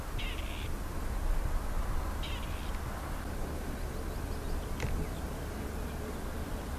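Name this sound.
bird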